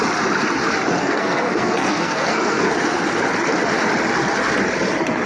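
Stroller wheels rolling over a wooden boardwalk's planks: a steady rolling rattle, with a sharper click about two seconds in.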